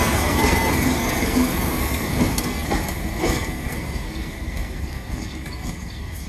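Class 37 diesel-electric locomotive 37706 running past close by and pulling away, its English Electric V12 diesel engine giving a steady low drone that slowly fades as it moves off.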